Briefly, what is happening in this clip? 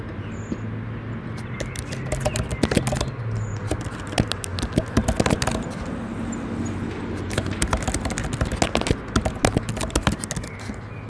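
Typing on a computer keyboard: irregular clusters of sharp keystroke clicks with pauses between them, over a faint low steady hum.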